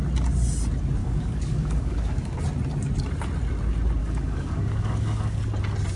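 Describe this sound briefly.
Vehicle driving slowly over a rough dirt lane, heard from inside the cab as a steady low rumble of engine and tyres, with a few faint knocks.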